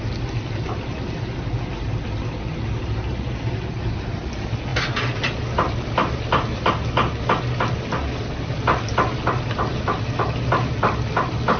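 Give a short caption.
Plov zirvak cooking in a kazan under a steady low hum.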